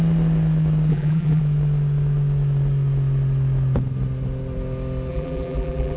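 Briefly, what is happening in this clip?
Yamaha Tracer 900 GT's three-cylinder engine, freshly retuned with Woolich on a dyno, heard through its Akrapovic exhaust while riding.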